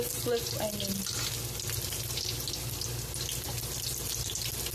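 Lumpia (spring rolls) deep-frying in hot oil in a steel wok, the oil sizzling and crackling steadily.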